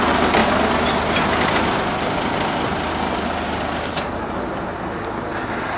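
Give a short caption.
Small diesel locomotive's engine running as it pulls away along narrow-gauge track, slowly growing fainter, with a few sharp clicks from the wheels on the rails.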